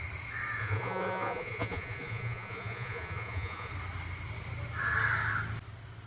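Two short animal calls, one about half a second in and one about four and a half seconds in, over a steady low hum and a high steady whine. The sound drops suddenly about five and a half seconds in.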